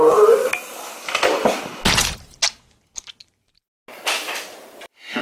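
A staged sword killing: a short cry, a few knocks, then one loud heavy thud with a clatter about two seconds in as a man stabbed with a katana slumps onto a table among cups. After a moment of silence come two short rushing noises near the end.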